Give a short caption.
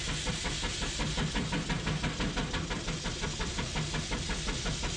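McLaren steam road locomotive working hard against a belt-driven dynamometer.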